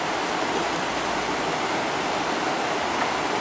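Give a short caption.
Shallow rainforest creek running over rocks: a steady rush of flowing water.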